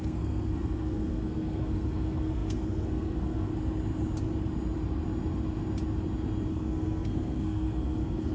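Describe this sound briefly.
Cabin noise of a Boeing 737 MAX 8 in descent on approach, heard from a window seat beside its CFM LEAP-1B engine: a steady, loud rush of airflow and engine drone.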